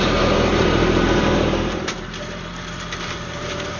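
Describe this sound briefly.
Kubota B2261 compact tractor's diesel engine running, driving a front PTO flail mower. The level changes in steps.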